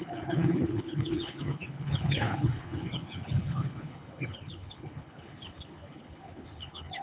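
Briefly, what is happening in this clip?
Caged birds chirping.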